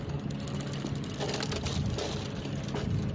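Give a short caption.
An unpowered walk-behind lawn mower being wheeled over a concrete driveway.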